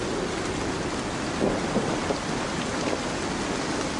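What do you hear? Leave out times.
Steady heavy rain hissing and pattering.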